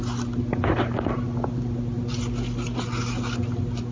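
Newspaper wrapping rustling and crinkling as it is pulled open, with a few sharp clicks about a second in. A low steady hum underneath.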